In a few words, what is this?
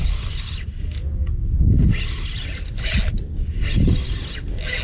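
fishing reel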